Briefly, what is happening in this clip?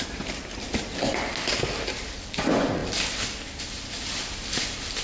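Cardboard rustling and plastic bubble wrap crinkling as a packed battery is lifted out of its box and unwrapped by hand, with scattered sharp clicks and taps.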